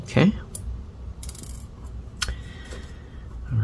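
A few faint clicks and a short scratch from a small Torx T5 screwdriver being picked up and set into the hinge screws of a MacBook Air, with a sharper click a little past halfway.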